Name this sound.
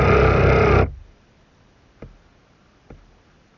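RC boat motor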